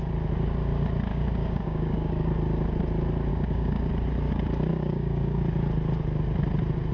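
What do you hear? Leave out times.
Dirt bike engine running continuously as the bike rides a rough forest trail.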